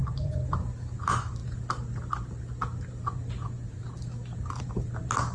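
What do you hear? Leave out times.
Puppy chewing and crunching on a hard chew.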